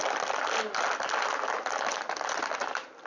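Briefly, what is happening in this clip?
Lay's potato chip bag crinkling and rustling as hands pull and twist at it, struggling to get it open.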